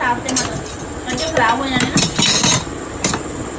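Kitchen utensils and containers clinking and clattering as they are handled and packed, in a few sharp clatters with short gaps between.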